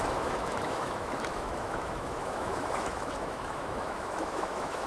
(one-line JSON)
{"title": "Middle Hope Cove - Turning of the tide at Middle Hope", "date": "2017-05-22 16:56:00", "description": "This was part of a delightful walk on Sand Point...a beautiful little peninsular north of Weston Super Mare. Often very quiet, this was a warm day with a fresh breeze causing quite a lot of chop in the waters. The beach at Middle Hope is shingle so the swash and backwash have some interesting notes in amongst the wetness", "latitude": "51.39", "longitude": "-2.96", "altitude": "2", "timezone": "Europe/London"}